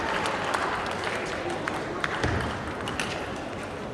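Spectators' applause in a hall tapering off into scattered claps over a steady crowd noise, slowly fading.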